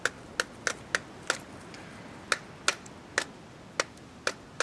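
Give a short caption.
Typewriter keys clacking in irregular runs of rapid strokes, with short pauses between runs.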